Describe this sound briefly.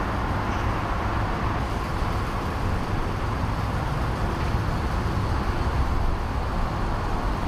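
Steady outdoor background noise: a fluctuating low rumble with an even hiss over it, no distinct events.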